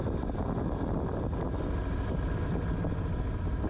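Small jon boat under way: a steady motor hum with heavy wind buffeting the microphone.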